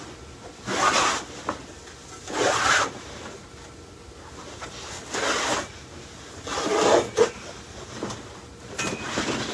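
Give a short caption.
Canvas leader being pulled off a glued, taped longarm frame roller in rasping tugs: one long pull first.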